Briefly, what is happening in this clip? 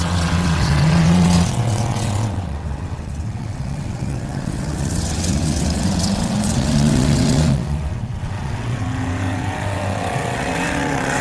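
Race car engine, a dirt modified's engine in an ice racing car, running laps.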